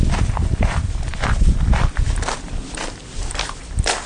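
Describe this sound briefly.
Footsteps crunching on gravel at a steady walking pace.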